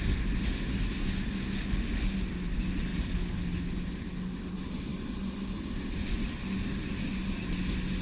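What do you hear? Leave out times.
A Yamaha personal watercraft (jet ski) engine running steadily at cruising speed with a constant droning note. Heavy wind rumble on the microphone and the rush of water and spray off the hull run under it.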